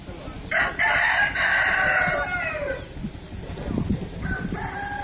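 A rooster crowing once: a long call of about two seconds that falls in pitch as it ends, followed by a fainter call near the end.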